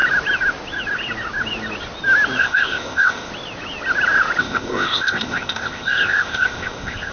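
Wild geese calling: a steady run of short, high, arched honks from a flock, overlapping one another.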